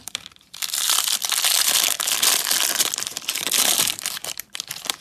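Crinkly plastic wrapper being torn and peeled open by hand around a small doll. It crackles loudly for about three seconds, then tails off into lighter rustles near the end.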